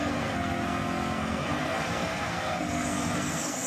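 Race car's engine held at high revs during a burnout, its pitch rising and falling in steps as the throttle is worked. A hiss of spinning tyres joins in about three seconds in.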